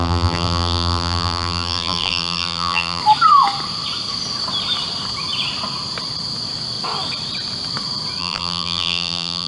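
Steady high-pitched insect chorus of crickets or cicadas, with a few short bird calls over it; the loudest is a quick falling whistle about three seconds in.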